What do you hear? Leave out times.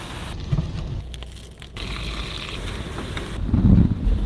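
Crumbled tofu and vegan sausages sizzling as they fry in a pan on a gas hob.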